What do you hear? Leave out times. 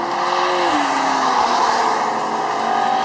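Supercar engines accelerating hard on a race circuit: the pitch climbs through each gear and drops back at every upshift, again and again, the sound swelling and fading as cars pass.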